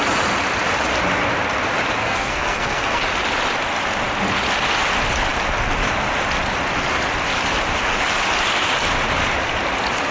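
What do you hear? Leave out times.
Wind buffeting the microphone over the wash of sea water: a steady rushing noise.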